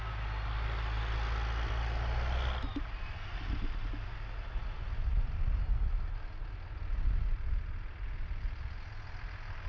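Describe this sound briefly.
Fendt 920 Vario TMS tractor's MAN six-cylinder diesel running under load while pulling a disc harrow through tilled soil.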